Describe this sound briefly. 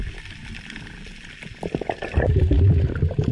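Water sloshing and gurgling around an underwater camera as a freediver swims and dives, coming in uneven rushes.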